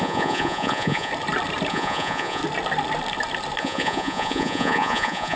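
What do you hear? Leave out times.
Scuba diver breathing through a regulator, heard underwater.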